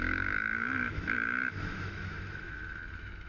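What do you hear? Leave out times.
Dirt bike engine running as it is ridden over a rough dirt trail, heard up close from a camera on the bike, with many sharp knocks and clatter.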